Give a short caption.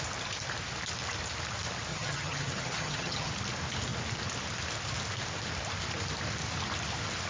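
Steady rain falling, with many individual drops ticking through the constant patter and a low rumble underneath.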